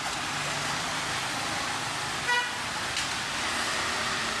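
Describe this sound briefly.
Steady street traffic noise from passing vehicles.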